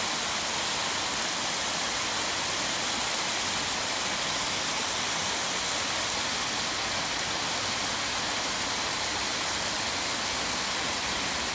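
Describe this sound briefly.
Shallow stream rushing over a rocky bed and around stepping stones: a steady, even wash of running water.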